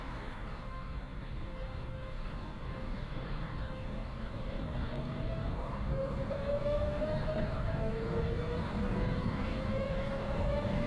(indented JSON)
{
  "title": "Xiangshan Station, Hsinchu City - The old little station",
  "date": "2017-01-16 12:23:00",
  "description": "The old little station, In the station hall, Train traveling through",
  "latitude": "24.76",
  "longitude": "120.91",
  "altitude": "6",
  "timezone": "GMT+1"
}